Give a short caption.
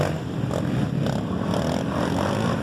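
Off-road motorcycle engines running and revving up and down as trail bikes climb a slippery, muddy hill.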